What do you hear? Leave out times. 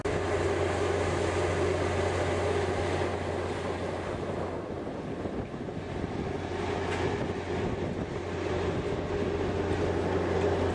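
Fishing boat's engine and deck machinery running.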